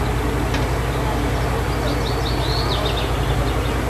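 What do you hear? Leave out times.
Outdoor ambience.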